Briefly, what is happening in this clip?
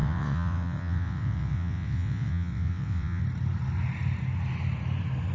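Engine idling: a steady, loud low hum that does not change.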